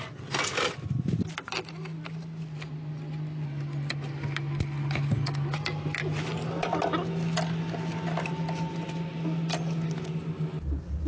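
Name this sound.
hand tools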